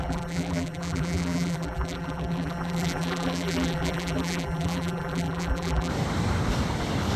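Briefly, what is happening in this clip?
Small waves breaking and washing over a rocky, pebbly shore, the hiss of the surf swelling and easing as each wave comes in. A low wind rumble on the microphone lies under it throughout.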